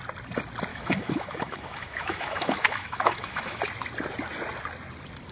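Miniature dachshund paddling and splashing through shallow lake water while towing a long stick in its mouth: a run of light, irregular splashes.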